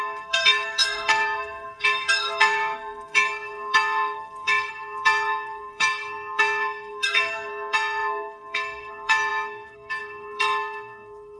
In the backyard of the church. Some pigeons building a nest in the tower and the church bells. In the end a car passing by in the nearby narrow road.
Vianden, St. Nikolaus, Tauben und Glocken
Im Hinterhof der Kirche. Einige Tauben bauen ihr Nest im Turm und die Kirchenglocken. Am Ende der Aufnahme fährt ein Auto auf der nahe gelegenen Straße vorbei.
Vianden, Saint-Nicolas, pigeons et cloches
Dans la cour arrière de l’église. Des pigeons construisent un nid dans le clocher et dans les cloches de l’église. A la fin, une voiture qui passe sur la route étroite proche.
Project - Klangraum Our - topographic field recordings, sound objects and social ambiences
Vianden, Luxembourg, 8 August 2011